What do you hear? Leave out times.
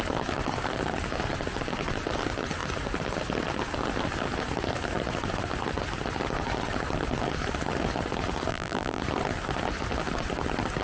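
Steady rain falling, with many small drops striking surfaces close by.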